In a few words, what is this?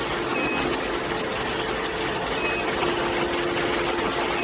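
factory machinery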